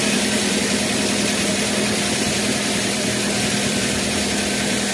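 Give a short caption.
Suzuki SX4's M16A 1.6-litre four-cylinder petrol engine idling steadily with its catalytic converter removed, heard at the open engine bay.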